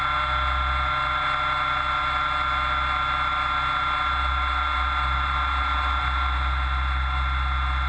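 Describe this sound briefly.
Logo 600 SX electric RC helicopter in flight, picked up by a camera bolted to its frame: a steady high whine from the motor and gears over a deep rushing of rotor wash and wind that swells and dips.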